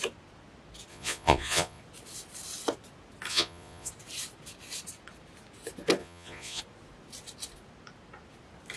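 Stack of paper die-cuts and card pieces being leafed through by hand: faint, irregular rustles and slides of paper on paper, with a soft knock about one and a half seconds in.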